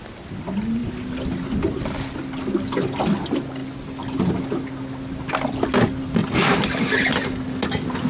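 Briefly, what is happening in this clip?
Choppy waves lapping and slapping against an aluminium boat's hull in a strong wind.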